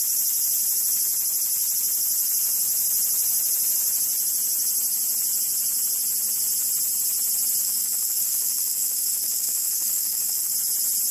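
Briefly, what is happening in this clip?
Steady, high-pitched insect chorus, a continuous hiss-like din without a break.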